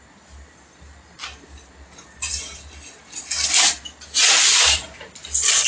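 A plastic carrier bag rustling and crinkling as it is handled, in several bursts starting about two seconds in, the loudest in the last two seconds.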